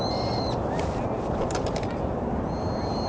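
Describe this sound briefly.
Steady street and wind noise while riding a bicycle through city traffic.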